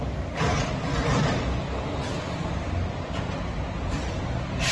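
Low, steady rumble of distant city traffic, with a few brief louder rushing swells, the strongest near the end.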